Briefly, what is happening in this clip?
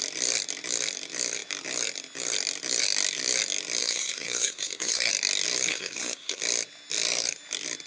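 Electric hand mixer beating thick red velvet cake batter in a glass bowl: a loud, harsh rattle of the beaters churning the batter, broken by a few brief pauses.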